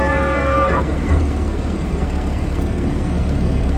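A held, horn-like pitched tone that cuts off about a second in, followed by the low steady rumble of a slow-moving car's engine.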